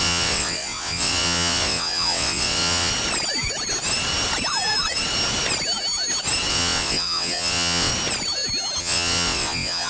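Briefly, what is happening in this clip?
Benchtop thickness planer running and cutting a glued-up board.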